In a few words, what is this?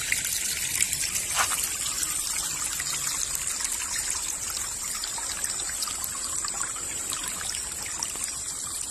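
river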